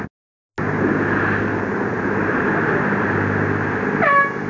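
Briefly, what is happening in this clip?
An engine running steadily with a low hum.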